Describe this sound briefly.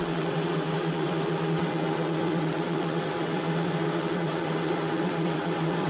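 Wheeled excavator's rotary broom attachment sweeping grit off asphalt over its diesel engine, a rough noisy scrubbing with stretches of hiss.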